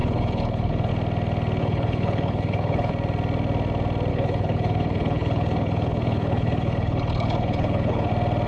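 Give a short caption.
Small go-kart engine idling steadily, close up, while the kart stands still.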